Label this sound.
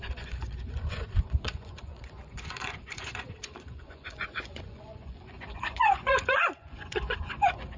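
dog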